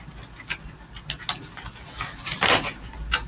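A quiet pause filled with a few faint, scattered clicks and ticks, with a brief louder rustle about two and a half seconds in.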